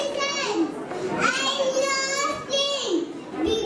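A young child speaking lines into a stage microphone in a high voice, in short phrases with brief pauses.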